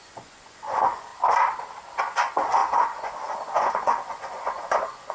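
Small screws being picked up and fitted into a seam of a patio heater's sheet-metal reflector hood: irregular light clicks, scrapes and metallic rattles with a few sharper knocks, starting about a second in.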